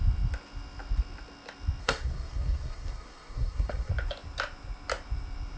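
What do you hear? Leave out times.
AA batteries being fitted into the plastic battery compartment of an MESR-100 ESR meter: a scatter of small clicks and knocks, two of them sharper, over low rumbling handling noise.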